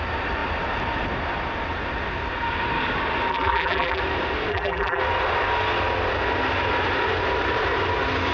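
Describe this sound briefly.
Airbus A350's Rolls-Royce Trent XWB jet engines running at low power with a steady whine of several tones over a low rumble as the airliner rolls slowly onto the runway.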